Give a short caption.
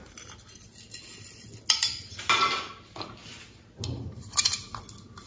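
Small plastic containers of glitter being handled: lids clicking and snapping open, plastic tapping, and glitter and sequins rattling as they are shaken out. The clicks and rustles come irregularly, a few of them sharp and loud.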